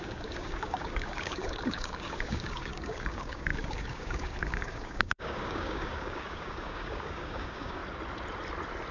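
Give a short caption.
Small mountain stream rushing and trickling along a narrow grassy channel over stones.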